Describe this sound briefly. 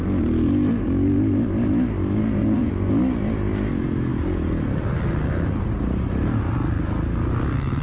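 Dirt bike engine revving up and down under hard riding, its pitch climbing and dropping again and again as the throttle is opened and rolled off.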